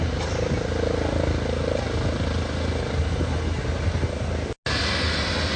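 Helicopter rotor and turbine noise, a steady loud rumble mixed with wind buffeting the microphone. It breaks off for an instant about four and a half seconds in and comes back with more hiss.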